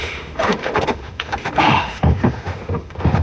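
A VW Polo's plastic rear light cluster being tugged and rocked by hand, giving irregular knocks and clicks as it holds fast on its retaining clip.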